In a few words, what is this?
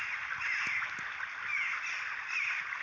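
birds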